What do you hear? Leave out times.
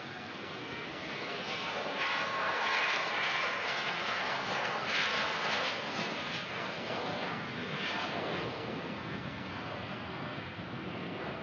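Business jet's turbofan engines, loud.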